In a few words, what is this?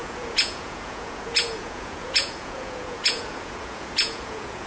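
woodpecker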